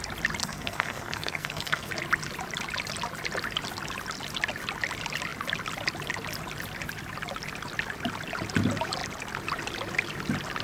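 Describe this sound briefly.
Paintbrush bristles scrubbing and dabbing white primer onto a dried clay pumpkin: a dense, steady scratchy crackle, with a few soft low thumps.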